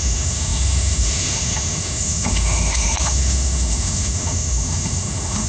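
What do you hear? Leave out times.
Forest ambience: a steady high insect drone, a low wind rumble on the microphone, and a few brief crackles of leaves or branches.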